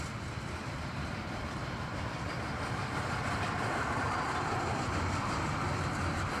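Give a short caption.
Freight train passing.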